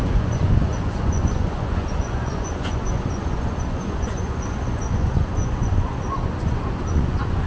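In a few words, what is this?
insect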